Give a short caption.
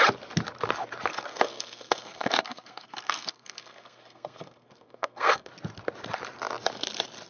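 Clear plastic wrapping on trading card packs crinkling and tearing as it is pulled off by hand, in irregular short bursts.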